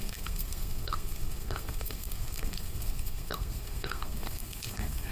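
Close-miked ASMR mouth sounds: wet lip smacks and mouth clicks, roughly one a second at irregular spacing.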